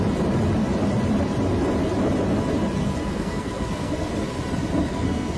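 Loud, steady roar of tornado-force wind, a dense rumble like a passing freight train.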